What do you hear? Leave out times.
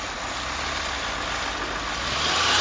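Heavy Mercedes-Benz truck approaching and passing close on a snowy road: its diesel engine grows louder with a hiss of tyres on snow.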